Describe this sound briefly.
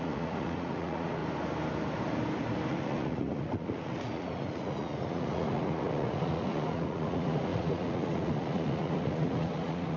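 Class 345 Aventra electric multiple unit running along the approach to the tunnel portal: a steady hum of several low tones from its traction equipment over wheel-on-rail noise.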